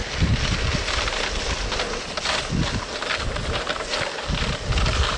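Wind buffeting the microphone at speed, over a steady hiss of skis gliding on packed snow.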